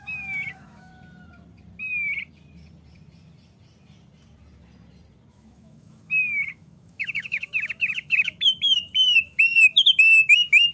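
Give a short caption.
Male thick-billed heleia (opior paruh tebal) singing: a few single high chirps.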